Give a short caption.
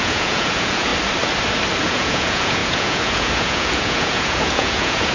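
Steady rain falling, an even hiss with a few faint ticks and no thunder.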